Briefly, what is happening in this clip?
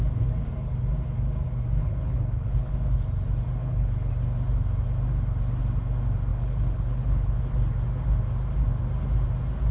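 Midland Red BMMO D9 double-decker bus running along the road, its diesel engine and drivetrain giving a steady low drone heard from aboard the bus.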